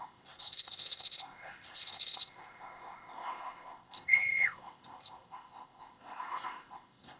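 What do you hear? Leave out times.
Olive-backed sunbirds singing.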